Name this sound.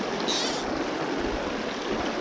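stream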